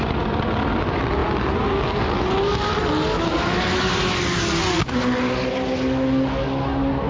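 Drag-racing car running hard down the strip and passing, its engine note falling in pitch as it goes by. After a sharp click about five seconds in, an engine note holds steady.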